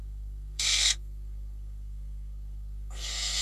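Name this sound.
barn owl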